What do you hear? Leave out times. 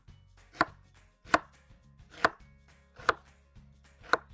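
Kitchen knife chopping an onion on a wooden cutting board, dicing it.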